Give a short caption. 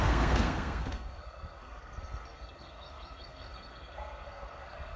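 ChME3 shunting diesel locomotive passing close by: a loud low engine rumble with sharp clicks from the wheels over the rails.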